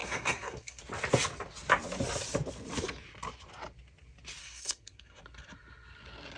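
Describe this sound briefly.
Paper being handled and shuffled on a craft table.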